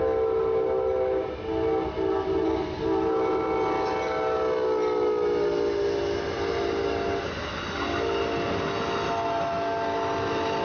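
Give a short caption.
Amtrak passenger train's locomotive horn sounding a series of long blasts for the grade crossing, its chord dropping in pitch as the locomotive passes.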